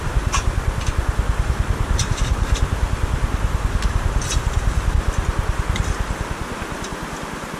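A few light metal clinks of camping cookware being handled, over a low, rapid pulsing rumble that fades away about six and a half seconds in.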